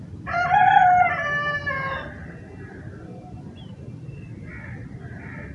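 A rooster crowing once, a single drawn-out call of under two seconds that falls slightly at the end, over a low steady background rumble.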